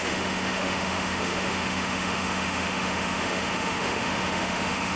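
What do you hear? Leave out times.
Wood-Mizer LT40 portable bandsaw mill running, its engine steady as the band blade cuts through a maple log.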